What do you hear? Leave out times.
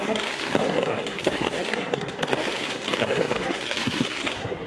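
Aerial fireworks bursting one after another: a continuous, dense run of bangs, pops and crackling with no pause.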